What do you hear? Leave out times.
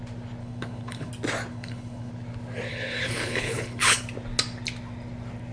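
Eating and handling a boiled duck egg.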